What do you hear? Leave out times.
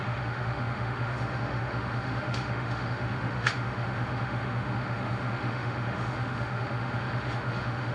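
Amana packaged window air conditioner running: a steady low compressor hum with even fan noise and a few constant higher tones.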